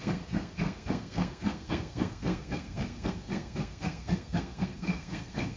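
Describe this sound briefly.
Steam locomotive working.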